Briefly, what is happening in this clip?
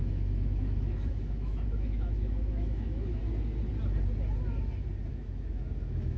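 A bus under way, heard from inside the passenger cabin: a steady low engine and road rumble whose pitch rises and falls as it pulls away and changes gear.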